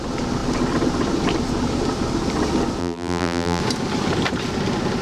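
Small outboard motor on an aluminium dinghy running steadily at low speed, an even drone that holds one pitch throughout.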